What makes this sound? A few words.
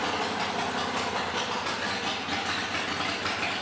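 motorcycle engine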